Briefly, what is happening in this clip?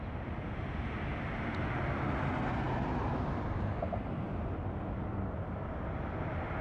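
Jet airliner engine noise.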